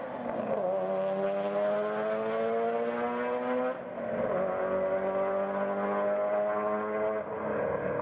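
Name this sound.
race car engine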